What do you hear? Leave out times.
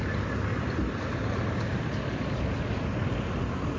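Steady street traffic noise: cars passing close by, engines and tyres on the road.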